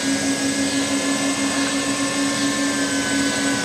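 The motors and propellers of a 450-size quadcopter hovering in position hold. It makes a steady hum with one strong low tone and fainter higher whining tones, the pitch holding even.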